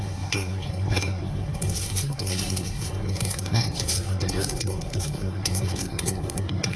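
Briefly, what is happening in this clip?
Wet hands pressing and patting raw minced chicken mixture into flat nugget patties: soft squelching with small, scattered clicks. A steady low hum runs underneath.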